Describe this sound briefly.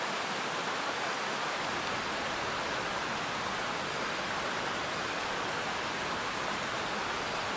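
Steady rush of a waterfall and stream: an even hiss of falling, running water.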